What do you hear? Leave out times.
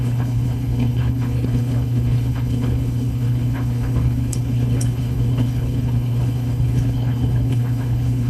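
Top-loading washing machine filling.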